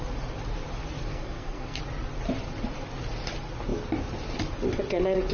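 Rice cooking in boiling spiced water in a biryani pot: a steady bubbling hiss, with a few light clicks from about two seconds in.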